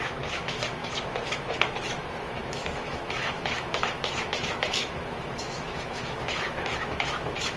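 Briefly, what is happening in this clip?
A utensil stirring thick waffle batter in a stainless steel mixing bowl.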